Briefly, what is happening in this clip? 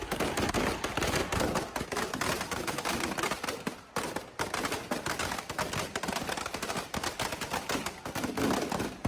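Firecrackers packed inside a burning Ravana effigy going off in rapid, continuous volleys of bangs and crackles.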